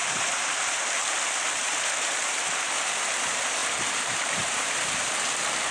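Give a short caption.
Fountain jets splashing down into the pool of the basin: a steady hiss of falling water.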